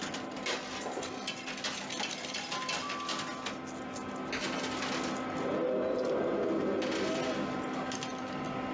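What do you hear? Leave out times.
Coins clattering and clinking in an arcade coin pusher as coins drop onto the moving shelf and are shoved across the metal tray.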